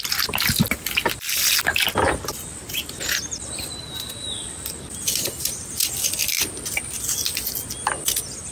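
Knife cutting onions and tomatoes: faint, sparse, irregular crunching cuts, the loudest about six and a half seconds in. A bird chirps faintly a couple of times.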